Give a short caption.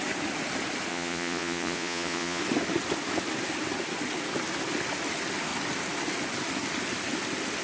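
Spring water gushing strongly out of a rocky bank and cascading over stones in a steady rush. The spring is new and swollen by the recent rains.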